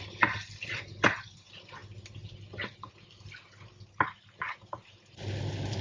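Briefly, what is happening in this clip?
Spice paste sizzling in oil in a nonstick wok as a plastic spatula stirs and scrapes through it, with frequent sharp taps of the spatula against the pan. The sizzle.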